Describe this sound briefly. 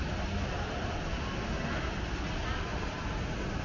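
An LRT Line 1 light-rail train pulling out of an elevated station.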